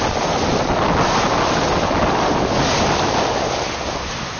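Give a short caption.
Wind buffeting the microphone over water rushing and splashing past the hulls of paddled six-person outrigger canoes.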